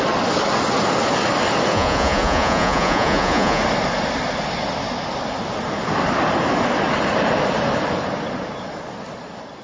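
Ocean surf washing in, a steady rushing noise that swells about five and a half seconds in and then fades away toward the end.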